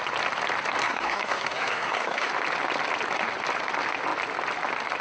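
A crowd applauding, many hands clapping at once.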